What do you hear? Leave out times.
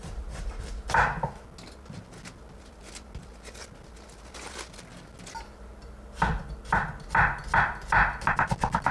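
Kitchen knife cutting napa cabbage on a wooden cutting board.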